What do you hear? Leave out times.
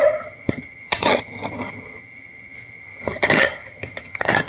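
Perforated metal construction-kit strips and plates clicking and knocking as they are handled and bolted together with a small screwdriver.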